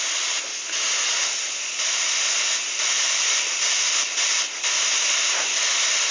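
Double-action airbrush spraying white paint as a steady hiss, with a few short breaks, while highlights are worked up.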